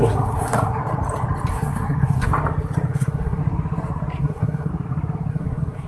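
An engine running with a steady low pulsing rumble that slowly fades away, with a few light clicks over it.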